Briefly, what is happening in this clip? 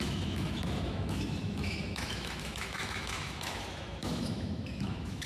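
Volleyballs being struck and hitting the floor across several courts: a string of sharp slaps and thuds.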